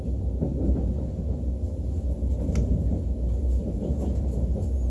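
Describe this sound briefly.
Steady low rumble of a KTX train heard from inside the passenger cabin, with scattered faint clicks and knocks of the carriage running over the track.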